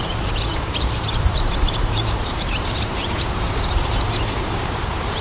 Saalborner Weg, Bad Berka, Germany - Insects and birds chorus Bad Berka
Best listening results on headphones.
Vibrant choral voices of insects within stereo field, dotted bird vocalizations, air drones.
Recording and monitoring gear: Zoom F4 Field Recorder, LOM MikroUsi Pro, Beyerdynamic DT 770 PRO/ DT 1990 PRO.